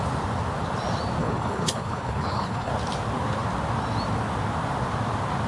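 A small bird chirping, short high calls every second or so, over a steady low outdoor rumble; a single sharp click about two seconds in.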